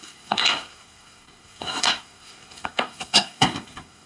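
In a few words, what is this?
mitre saw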